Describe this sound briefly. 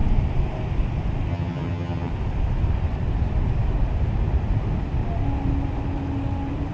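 A passenger train running along the track by the lake.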